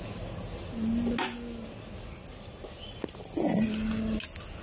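A few light clicks of snail shells and a pin against a steel bowl as boiled snail meat is picked out, with two short steady-pitched animal calls in the background, about a second in and again past the middle.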